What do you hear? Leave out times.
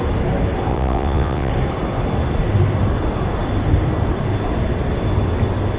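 Steady low rumble of outdoor city ambience heard while walking.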